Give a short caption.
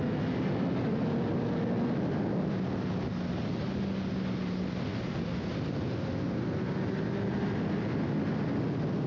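Yamaha Tracer 900GT's three-cylinder engine through an Akrapovic exhaust, under way.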